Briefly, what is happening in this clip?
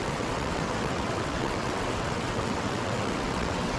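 Steady rush of white water pouring through river rapids, an even hiss that holds at one level throughout.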